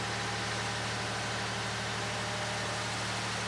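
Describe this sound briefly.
Heavy truck diesel engine running at a steady speed, as the fire brigade's crane truck works.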